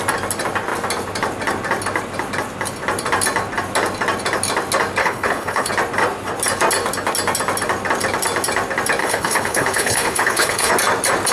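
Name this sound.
whisk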